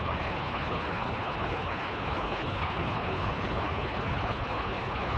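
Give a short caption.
Heavy rain and wind of a thunderstorm, a steady rushing hiss.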